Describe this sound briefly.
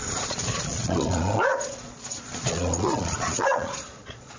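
A McNab dog barking in play, several short barks spread out.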